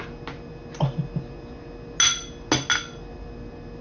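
Metal spoon clinking against a glass bowl while scooping taco meat: a few light taps, then a sharp ringing clink about two seconds in, followed quickly by two more.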